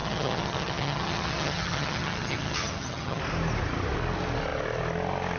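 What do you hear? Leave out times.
Road traffic close by: vehicle engines running as a bus passes near.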